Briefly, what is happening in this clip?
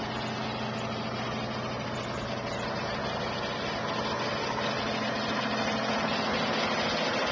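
A machine runs steadily with a low hum.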